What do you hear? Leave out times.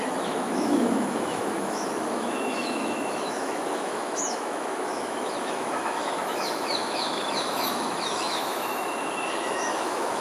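Outdoor ambience: a steady low rumble.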